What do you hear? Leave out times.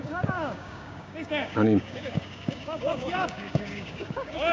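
Footballers' shouts and calls across an outdoor pitch during play, several voices overlapping.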